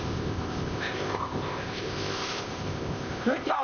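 Loud, steady rush of sea surf mixed with wind buffeting the microphone, with a short burst of voice near the end.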